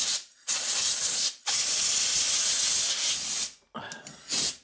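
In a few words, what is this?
compressed air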